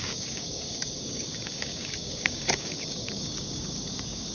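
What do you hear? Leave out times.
A knife tapping and prying at a cluster of wild oysters on a rock: a handful of sharp, scattered clicks of metal on shell. A steady high hiss runs underneath.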